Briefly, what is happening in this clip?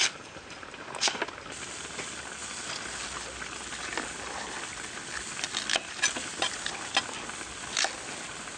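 Kitchen knife chopping onion, red chilies and spring onions on a round wooden chopping block.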